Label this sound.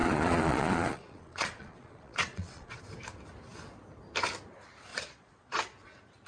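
dough kneading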